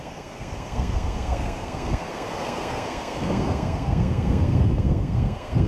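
Surf washing in and out in the shallows, mixed with wind rumbling on the microphone, which swells loudest through the second half.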